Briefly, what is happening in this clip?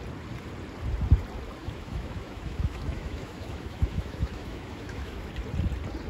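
Shallow stream flowing steadily with a constant rushing of water, and uneven low buffets of wind on the microphone.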